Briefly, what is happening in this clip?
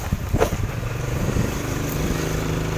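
A motorcycle's engine running steadily as it rides along a road, with wind noise on the microphone.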